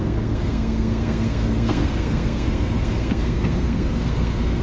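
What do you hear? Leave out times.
Diesel engine of Pakistan Railways locomotive HBU20 running under power, heard from inside the cab, with the rumble of wheels on rail.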